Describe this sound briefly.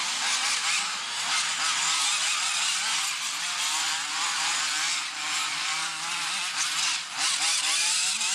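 Several 1:8 scale nitro RC off-road buggies running together, their small two-stroke glow engines revving up and down in a high, buzzing, overlapping whine.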